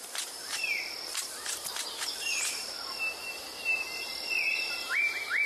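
Forest ambience: a steady high insect hum under scattered short, falling bird chirps and a few sharp clicks. Near the end come three quick rising notes in a row.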